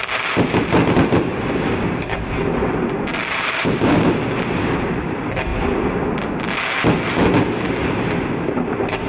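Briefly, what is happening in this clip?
A 100-shot fan-pattern firework cake with 30 mm tubes firing.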